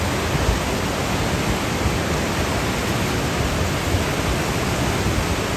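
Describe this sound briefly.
Wind buffeting the microphone.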